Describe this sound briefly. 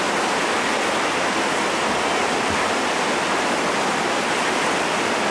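Whitewater rapids at the foot of a small river falls, rushing steadily as the river pours through.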